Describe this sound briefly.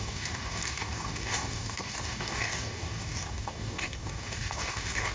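Muddy water splashing and trickling as a plastic basket is scooped through shallow mud and lifted out to drain, with scattered small clicks and knocks.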